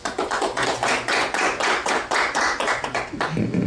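People clapping by hand: a fast, even run of distinct claps, about five a second, that stops about three and a half seconds in.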